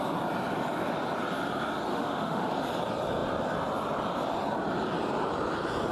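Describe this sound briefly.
Hose-fed propane roofing torch burning with a loud, steady rushing noise as it heats the torch-down roofing membrane along the parapet base.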